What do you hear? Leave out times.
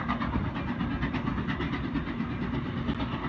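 Nickel Plate Road 765 steam train approaching and passing: a steady rumble of the train on the rails.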